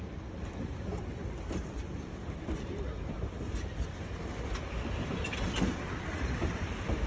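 Steam train heard from an open passenger car as it works up a steep grade: a steady rumble and rattle with scattered clicks, slowly growing louder.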